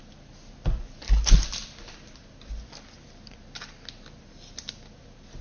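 Trading cards handled and a stack of them set down on the table: a few knocks with dull thuds, the loudest about a second in, then another soft knock, then light clicks and rustles.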